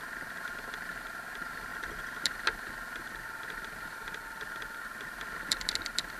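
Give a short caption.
A single-cylinder Yamaha 660 dual-sport motorcycle running steadily at low speed on a rough dirt track, heard from the bike. A few clusters of sharp clicks and ticks rise above it.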